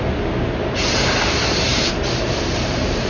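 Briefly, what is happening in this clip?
Compressed-air blow gun hissing in long blasts as a car panel is blown off and wiped with a tack cloth before painting.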